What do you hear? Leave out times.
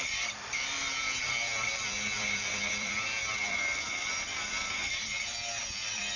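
Handheld angle grinder cutting steel to take a pickup's front bumper off, a loud, steady, harsh grinding.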